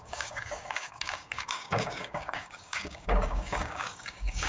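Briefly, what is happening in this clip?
A sheet of A4 paper being folded and creased by hand on a wooden tabletop: faint, irregular crinkling and rustling with short sharp crackles as the folds are pressed down.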